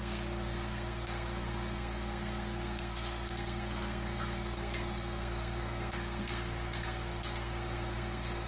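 Metal spoon stirring chicken pieces in sauce in a honeycomb-pattern wok, giving scattered light clicks and scrapes against the pan over a steady low hum.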